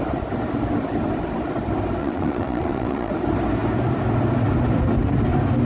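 Steady low background rumble that grows louder near the end.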